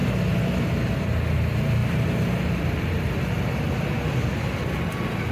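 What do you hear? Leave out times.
Side-by-side off-road vehicle (UTV) driving steadily on a wet gravel road: its engine drones low and even under a constant wash of road and wind noise.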